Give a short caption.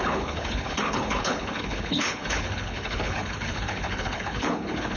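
An engine idling steadily in the background, with several short knocks and rattles as a wrapped generator set is handled and strapped during unloading.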